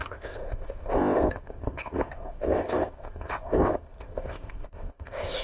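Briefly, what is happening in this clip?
Close-miked wet eating sounds from a person biting, sucking and chewing saucy seafood and a glazed chicken leg, in quick irregular bursts.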